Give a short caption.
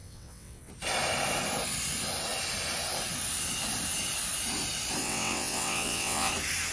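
Aerosol spray-paint can spraying red paint onto a steel wheel rim in bursts.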